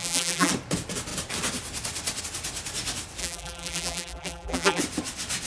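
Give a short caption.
Paintbrush bristles scrubbing paint onto a textured castle-wall test strip in quick, repeated rubbing strokes, with a few short pauses.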